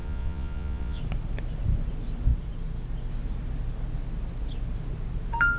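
Two faint clicks of a Samsung Galaxy Gear smartwatch's power button pressed twice. Near the end comes the watch's S Voice prompt tone, a short beep stepping up to a higher one, signalling that it is listening for a command.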